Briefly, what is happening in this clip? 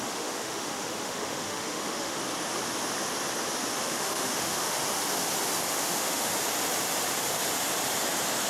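Waterfall rushing: a loud, even rush of falling water that holds steady throughout.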